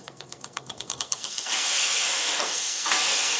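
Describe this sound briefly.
Homemade compressed-air engine running up to speed.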